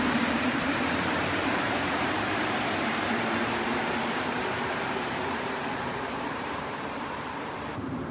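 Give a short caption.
Rubber-tyred Montreal metro train pulling out of the station.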